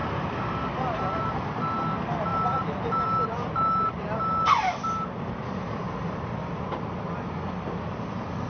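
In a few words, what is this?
reversing alarm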